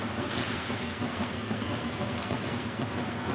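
Ice hockey arena ambience during play: a steady low rumble of the rink and crowd, with a few faint clicks.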